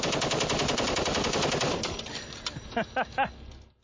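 M240B 7.62 mm belt-fed machine gun firing a long burst of rapid, evenly spaced shots that stops about two seconds in. Three short, sharp sounds follow about three seconds in, and a few more shots come near the end.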